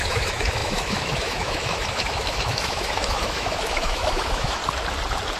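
Water running steadily in a small earth-and-grass irrigation channel, a faint, even trickling flow.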